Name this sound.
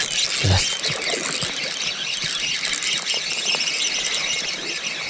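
fishing reel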